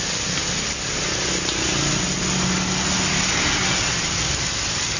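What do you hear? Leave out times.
Beef burger patties sizzling on a flat-top griddle, over steady road traffic with car and motorbike engines passing.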